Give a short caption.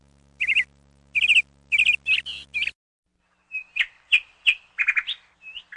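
Small birds chirping in quick, dense runs of high notes.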